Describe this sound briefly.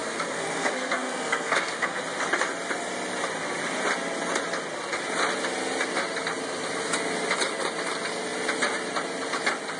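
The engine driving a hydraulic log splitter and firewood conveyor running steadily, its pitch dipping briefly now and then, with frequent knocks and clatter of split wood.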